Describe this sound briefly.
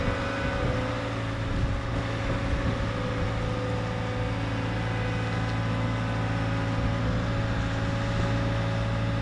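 Bobcat T66 compact track loader's diesel engine running steadily as it works.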